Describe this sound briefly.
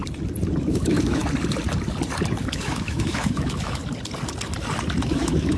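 Water splashing, dripping and trickling around a kayak being paddled, with a scatter of small splashes throughout.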